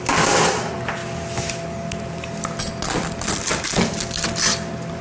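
A knife cutting through a loaf of broiled garlic bread, the toasted crust crunching in a few short crackles from about three seconds in. A single clatter comes about half a second in.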